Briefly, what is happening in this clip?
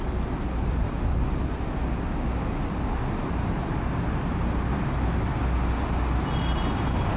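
City street ambience.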